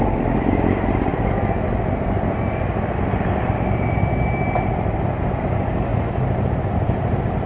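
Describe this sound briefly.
Engine of a JSD100 Chinese cub-style moped (97cc) running under way, mixed with wind and road noise.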